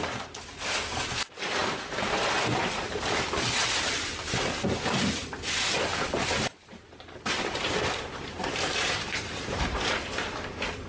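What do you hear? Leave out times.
Plastic bags and newspaper wrapping crinkling and rustling, with sharp crackles, as tape-sealed packages are lifted out of a styrofoam box and handled.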